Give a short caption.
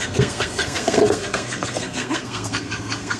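Sneakers handled in a cardboard shoe box: rustling and scraping of shoe and cardboard.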